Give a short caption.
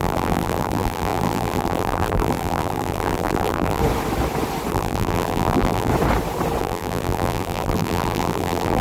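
Wind buffeting the microphone outdoors: an uneven noise that swells and drops in irregular gusts, with no steady tone.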